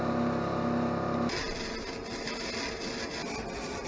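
Electric arc welding on a steel trailer frame: a steady buzzing arc. After a cut about one and a half seconds in, a hissier crackle of another weld follows.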